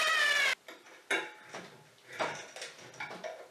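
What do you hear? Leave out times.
Cordless drill spinning a threaded steel shaft in its pillow-block bearings, in two runs with the pitch sliding up and down and light clicks of handling between them.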